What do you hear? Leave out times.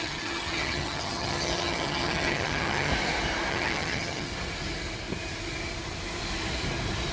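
Locomotive-hauled container freight train passing.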